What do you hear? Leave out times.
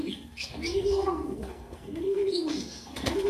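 Domestic pigeons cooing.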